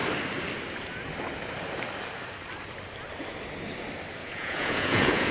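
Small waves breaking and washing up the sand close by, a steady rushing hiss that swells at the start and again, louder, near the end as a wave breaks right in front.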